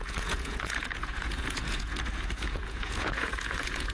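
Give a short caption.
Wind-driven heavy rain pelting a vehicle: a dense, constant patter of drops over a steady low rumble.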